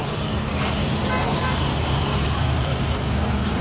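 Street traffic dominated by the steady running of nearby motorcycle engines, with faint voices in the background.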